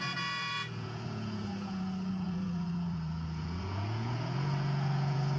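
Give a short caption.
Truck engine running and revving.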